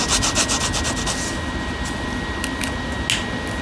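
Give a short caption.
Coloring in on paper.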